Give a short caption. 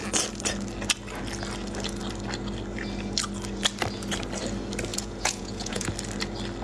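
Close-miked eating of cooked shellfish in sauce: wet chewing, sucking and sharp clicks as the meat is pulled from the shells and eaten. A steady low hum runs underneath.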